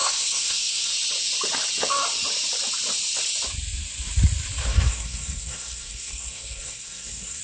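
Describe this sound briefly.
Outdoor farmyard ambience: a steady high hiss.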